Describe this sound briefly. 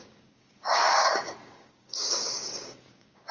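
A woman breathing hard during dumbbell rows.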